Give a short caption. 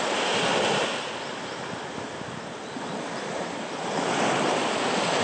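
Small sea waves washing up a beach.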